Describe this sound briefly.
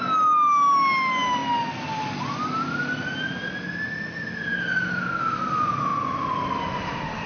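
Mercedes-Benz Atego fire engine pulling out: its diesel engine runs.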